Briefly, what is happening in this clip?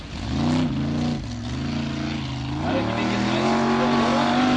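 Formula Offroad race jeep's engine revving hard and easing off again and again, the pitch climbing and dropping in repeated surges as it drives across loose gravel and up a steep dirt slope.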